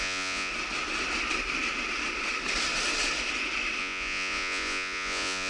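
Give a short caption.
Steady scraping hiss of a kiter sliding over icy spring snow.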